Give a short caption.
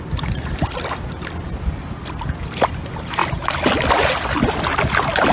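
Water splashing and sloshing in irregular bursts with small knocks, as a small hooked fish is brought in and landed at the bank.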